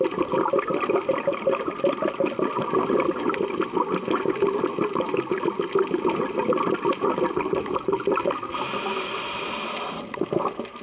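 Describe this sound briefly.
Scuba diver breathing through a regulator underwater.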